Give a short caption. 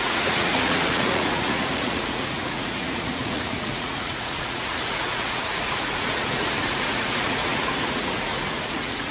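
Ocean surf.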